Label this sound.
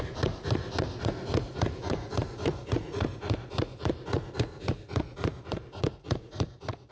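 footsteps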